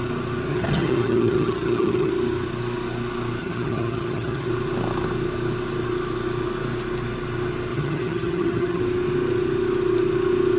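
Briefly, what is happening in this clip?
Electric rotary floor machine scrubbing carpet with a pad.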